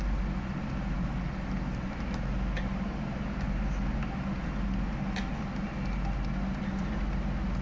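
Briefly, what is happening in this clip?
Steady low hum and rumbling background noise, with a few faint, scattered clicks.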